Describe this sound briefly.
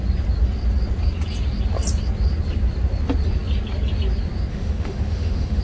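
Birds chirping now and then in short bursts over a steady, evenly pulsing insect trill, with a soft even hiss of gentle rain and a low rumble underneath.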